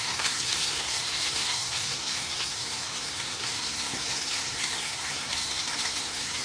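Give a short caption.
Onions and shallots sizzling steadily in hot oil in a stainless steel pot.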